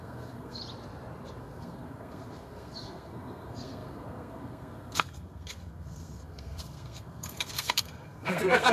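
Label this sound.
handling noise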